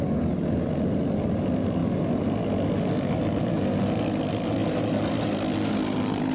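Ketinting longtail racing boats in the 6–7 horsepower engine class running flat out, a steady, loud engine drone. A hiss grows from about three and a half seconds in as one boat passes close.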